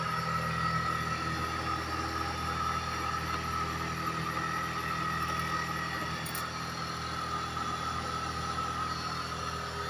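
A steady, unchanging hum with a constant high-pitched whine over it.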